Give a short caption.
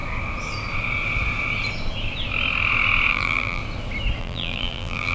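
Frogs calling.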